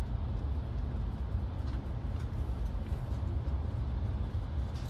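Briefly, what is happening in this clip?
Steady low rumble and rushing noise of a Hayabusa shinkansen running at speed, heard inside the passenger cabin.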